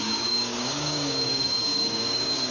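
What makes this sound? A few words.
vacuum cleaner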